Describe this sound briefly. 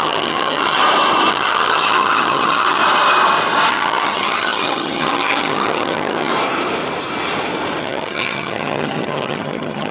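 Airbus A320 jet engines at climb thrust as the airliner climbs out after takeoff: a steady jet roar with a high whine that slowly falls in pitch and fades gently as the aircraft moves away.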